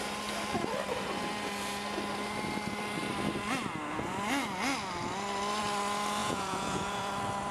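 Radio-controlled car motors running with a steady whine that swoops up and down in pitch several times around the middle as the throttle is worked.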